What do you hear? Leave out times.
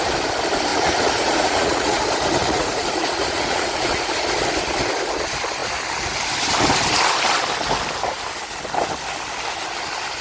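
Small sea waves breaking and washing through the shallows, with wind rumbling on the microphone. The surf swells louder several times.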